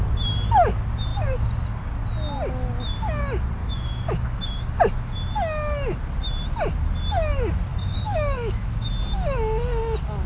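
Yellow Labrador retriever, recovering from an operation on his tummy, whining in a steady run of short calls, one or two a second, each falling in pitch, over a steady low rumble. The owner says this whining is what he does somewhere new or where he doesn't want to be, though he is also uncomfortable and probably hungry, so it is hard to tell whether he is in pain.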